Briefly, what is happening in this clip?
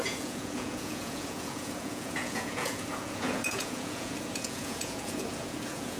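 Teppanyaki counter sounds.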